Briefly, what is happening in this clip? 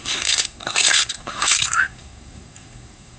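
Clear slime being worked by hand, crackling and clicking in short bursts: a few scattered clicks.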